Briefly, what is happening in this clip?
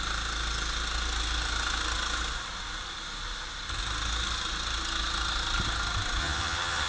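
Go-kart engine running, heard on board the kart as it is driven round an indoor track.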